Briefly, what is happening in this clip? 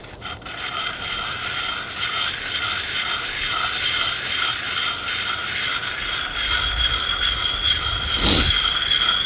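Round sharpening stone rubbed in repeated strokes over an axe bit: a rhythmic scraping of stone on steel, with a steady high ringing under it.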